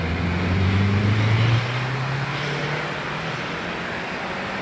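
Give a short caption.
Steady outdoor traffic noise.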